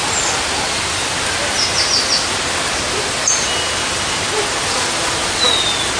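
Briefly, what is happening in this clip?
Birds calling over a steady background hiss.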